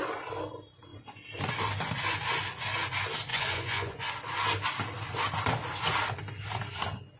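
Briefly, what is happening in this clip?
Steel spoon stirring semolina into boiling water in a metal pot, scraping and rubbing against the pot in short strokes; the stirring comes in bursts.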